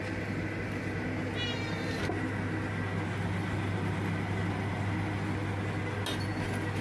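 A domestic cat meows once, briefly, about one and a half seconds in, begging for the roast chicken. A few sharp clinks of a metal spoon and fork against the roasting tray and plate follow, over a steady low hum.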